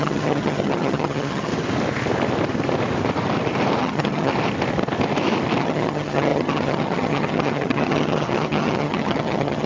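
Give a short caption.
Wind buffeting the microphone of a camera held on a moving motorcycle, a steady rushing noise with the motorcycle's engine and road noise beneath it.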